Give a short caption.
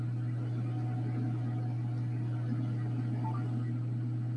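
A steady low hum over faint background hiss.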